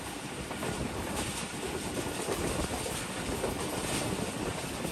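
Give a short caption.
Shalimar Express passenger train running along the track, heard from an open door of the coach: a steady rumble of the wheels with clacks over rail joints now and then.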